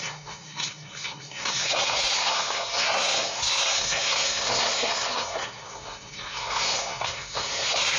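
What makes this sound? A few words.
elephants splashing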